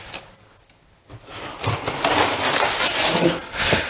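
Handling noise from packaging: plastic wrap rustling and a cardboard box being shifted, with scattered knocks. The sound drops out briefly about half a second in.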